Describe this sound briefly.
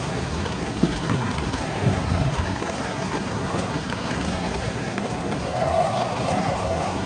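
Steady rain falling on a wet city street and pavement.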